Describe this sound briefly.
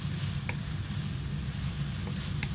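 A steady low rumble, over faint sizzling of diced pumpkin and egg frying in a nonstick pan and light clicks of a wooden spatula against the pan.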